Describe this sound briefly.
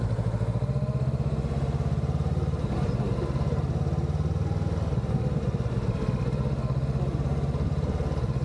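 Honda CB500X motorcycle's parallel-twin engine running under way.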